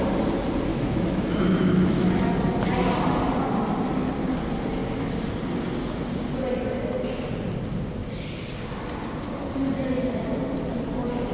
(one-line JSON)
{"title": "Westminster Abbey - Chapter House. - Chapter House, Westminster Abbey", "date": "2017-06-22 12:25:00", "description": "Includes a lovely few moments near the end. A group of small boys, one of whom has hiccups, start giggling due to the noise their friend is making in this otherwise quiet place. A lovely addition.", "latitude": "51.50", "longitude": "-0.13", "altitude": "14", "timezone": "Europe/London"}